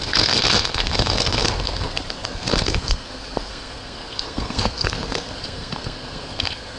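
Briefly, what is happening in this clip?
Crinkling of a potato-chip bag being handled and crunching of chips being chewed.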